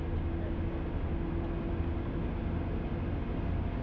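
Steady low rumble of a moving road vehicle heard from inside its cabin: engine drone and road noise, with a steady hum that fades about halfway through.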